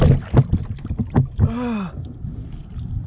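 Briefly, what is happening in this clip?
Water splashing beside the kayak as a big blue catfish thrashes at the surface while it is grabbed by hand.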